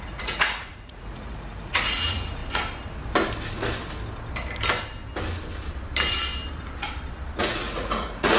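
Overdrive clutch plates of a 62TE automatic transmission clinking and rattling against each other and the input drum as they are handled and stacked into it. The sound comes as a string of irregular metallic clinks.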